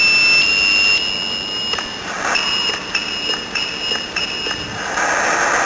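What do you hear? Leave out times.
Amateur radio receiver audio.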